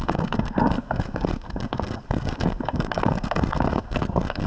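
Kick scooter clattering and rattling over a rough dirt trail while pulled by a dog: a dense, irregular run of sharp clicks and knocks over a low rumble of tyres and wind.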